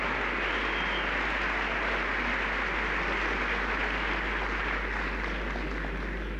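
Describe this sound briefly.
Concert-hall audience applauding steadily.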